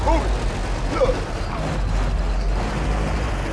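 Low, steady bass rumble from the trunk sound systems of slab cars playing in the street, with a few faint voices from the crowd.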